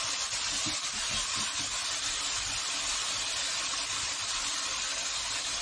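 Squid, onions and whiting frying in oil in a nonstick pan, giving a steady sizzle while a spatula stirs them.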